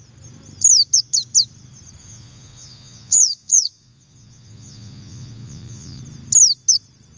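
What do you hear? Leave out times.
White-eye (pleci, buxtoni type) giving its high 'double call'.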